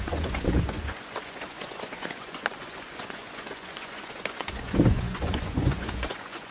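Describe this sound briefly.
Steady rain hiss.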